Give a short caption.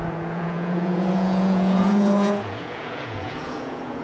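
Historic single-seater formula racing cars passing at speed, several in turn, their engines rising in pitch and dropping at each gear change. Gusty wind rumbles on the microphone.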